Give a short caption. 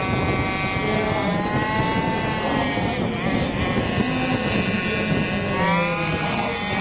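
Petrol engine and rotors of a large gasser RC helicopter (Wiplash Gasser, about 1.7 m rotor) running as it takes off and flies, over a heavy rushing of strong wind on the microphone.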